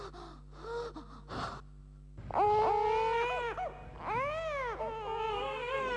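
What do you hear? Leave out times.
Loud crying.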